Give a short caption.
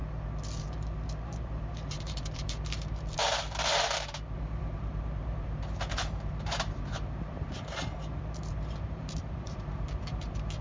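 Loose steel bearing rollers clinking against each other and a steel pan as they are wiped with a rag: light metallic clicks throughout.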